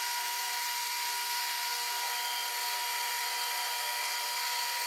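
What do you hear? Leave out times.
Milling machine with a roughing end mill cutting a pass along aluminium tube.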